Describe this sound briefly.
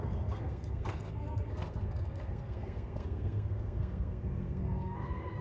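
A horse trotting on sand arena footing: faint, irregular hoof thuds over a steady low rumble.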